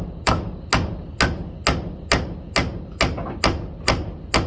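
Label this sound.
striking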